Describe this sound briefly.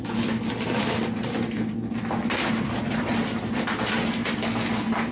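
Soft scrapes and light taps of a kitchen utensil working in a bowl of grated potato mixture as more flour goes in, over a steady low hum.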